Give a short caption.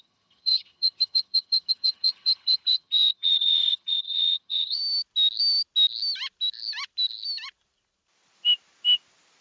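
Double-banded courser calling.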